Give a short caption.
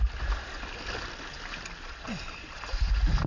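Seawater sloshing and splashing in a surface shark cage, heard close at the waterline.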